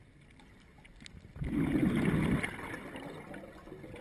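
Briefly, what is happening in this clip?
Scuba diver breathing through a regulator underwater.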